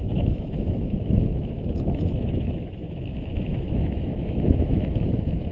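Wind rushing over a helmet-mounted camera's microphone on a mountain bike descent, mixed with the rumble and rattle of the bike's tyres and frame over a rough dirt trail. The noise swells and dips constantly with the bumps.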